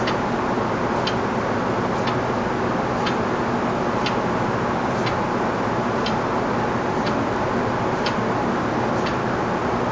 Soundscapes > Indoors
Living Room Ambiance
General indoors ambiance, the gentle hum of a tower fan, and a ticking clock. Works great for a low noise-floor background room-tone. Cut to loop. Recorded with a Tascam DR-100mkii, processed in Pro Tools
ambient, background, indoors, interior, living-room, room-tone, white-noise